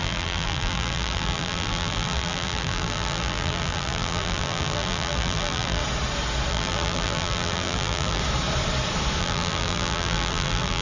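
Steady rush of air over a glider's canopy and fuselage in flight, heard from inside the cockpit as an even, unchanging roar with a low rumble.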